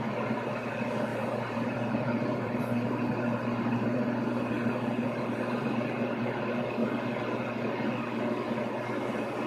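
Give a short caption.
Receiver static from a 27 MHz CB/11-meter radio's speaker: a steady, muffled hiss of band noise with no stations coming through as the dial is tuned up the band. The band is dead.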